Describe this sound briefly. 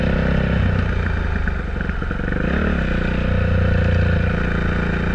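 2008 Yamaha YZ450F's single-cylinder four-stroke engine running under way on sand.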